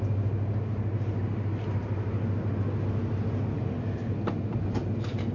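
Steady low hum and background noise of a large shop's interior, with a few faint clicks about four and a half seconds in.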